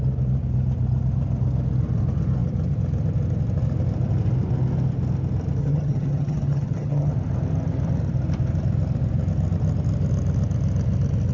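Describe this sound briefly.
Hot rod V8 idling steadily through short twin side-exit exhaust pipes.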